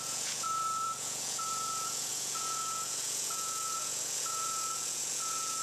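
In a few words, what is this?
lift alarm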